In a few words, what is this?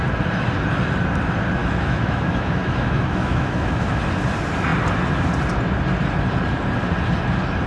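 freight train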